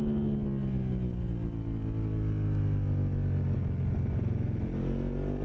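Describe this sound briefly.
Racing motorcycle engine heard on board at track speed. Its pitch drops several times as it slows and climbs again as it accelerates.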